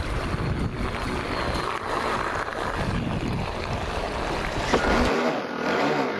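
Electric-powered RC speedboat running across choppy water, with splashing and wind buffeting the microphone. Near the end the sound changes abruptly to a close, steady electric-motor whine over rushing water, heard from on board a second RC boat.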